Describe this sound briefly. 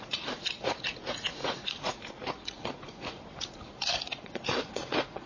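A crisp raw fruit cucumber being bitten and chewed close to the microphone: a steady run of fast, wet crunching chews.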